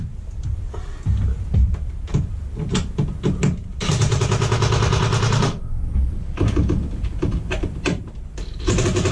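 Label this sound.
impact driver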